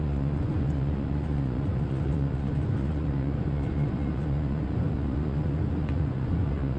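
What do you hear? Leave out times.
Steady low cabin noise inside an Airbus A220-300 in flight, made by airflow over the fuselage and its Pratt & Whitney PW1500G geared turbofan engines, even and unbroken.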